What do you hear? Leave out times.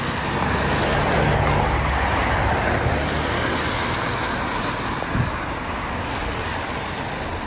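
A car passing on a wet, slushy road.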